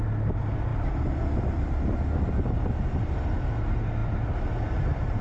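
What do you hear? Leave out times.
Honda Grom's 124cc single-cylinder engine running at a steady cruise of about 40 mph, under a heavy rush of wind on the microphone and road noise.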